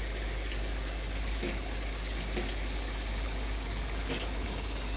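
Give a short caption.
An engine idling steadily, with a few short metal knocks as a steel dome arch is worked into its bracket on top of a shipping container.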